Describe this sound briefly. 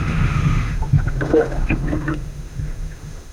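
Scuba diver's regulator breathing underwater.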